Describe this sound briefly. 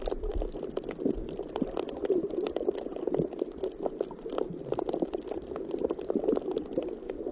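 Muffled water sound heard from under the surface in shallow water: a steady low rush of moving water, dotted throughout with short sharp clicks and crackles.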